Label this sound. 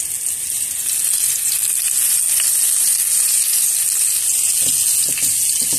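frying fish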